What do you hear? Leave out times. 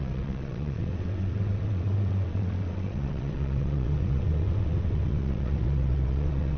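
2009 Nissan GT-R's twin-turbo 3.8-litre V6, with full bolt-on modifications, idling steadily with a low exhaust rumble.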